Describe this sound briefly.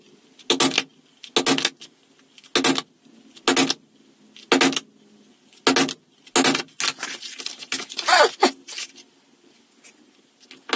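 A mallet striking a metal punch through vegetable-tanned leather.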